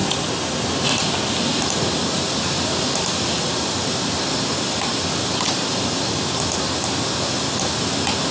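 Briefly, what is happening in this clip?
Scattered clicks of a computer mouse, often in quick pairs, over a steady background hiss.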